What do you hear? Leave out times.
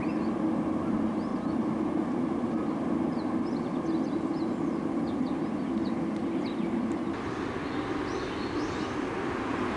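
Steady low ambient rumble with no train in sight.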